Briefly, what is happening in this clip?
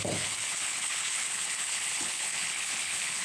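Chicken and potato curry sizzling steadily in a frying pan as the base of a biryani. Scattered clicks and knocks of a spoon against the pan and pot are heard while half-cooked rice is layered over it.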